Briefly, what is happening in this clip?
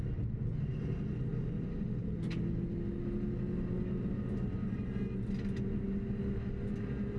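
Ford Puma rally car's four-cylinder engine running hard at stage speed, heard loud from inside the cabin, its pitch stepping up and down again and again through gear changes and lifts. Scattered sharp clicks and knocks come through over the engine.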